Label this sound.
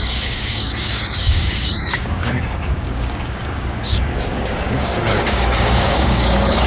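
spray paint can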